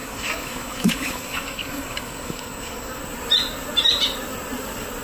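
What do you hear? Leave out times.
Honeybees buzzing faintly around an open wooden hive as its frames are handled.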